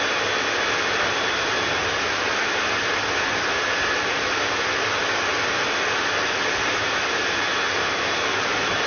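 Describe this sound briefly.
Handheld hair dryer running steadily, a constant rush of blowing air with a faint high whine from its motor.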